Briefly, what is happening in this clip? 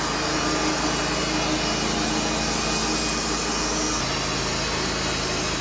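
Portable bandsaw sawmill cutting a Douglas fir log, its band blade sawing steadily with the mill's engine running underneath.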